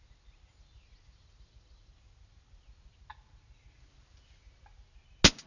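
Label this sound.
shotgun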